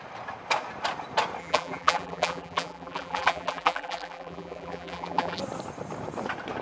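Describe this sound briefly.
Alpine coaster sled running along its metal rails.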